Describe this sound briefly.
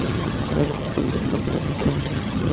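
Truck cab on the move in rain: the engine runs with a steady low hum under the hiss of rain and wet tyres on the road, with a few louder swishes along the way.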